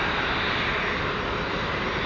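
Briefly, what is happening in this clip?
Boeing 737-400's CFM56-3 turbofan engines running at low taxi power.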